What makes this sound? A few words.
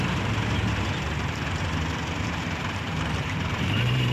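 dump truck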